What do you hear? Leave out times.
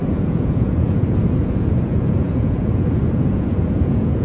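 Steady cabin noise of an Airbus A380 in flight: an even, deep rumble of engine and airflow.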